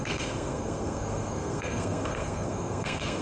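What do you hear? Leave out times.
Chalk tapping and scraping on a blackboard while words are written: a handful of short, sharp clicks, several coming in quick pairs.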